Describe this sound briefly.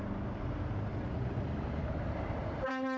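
Heavy trucks' diesel engines rumbling as they pull away, with truck horns sounding several times.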